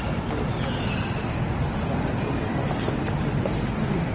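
Insects droning in a steady, unbroken high-pitched tone over faint low background noise.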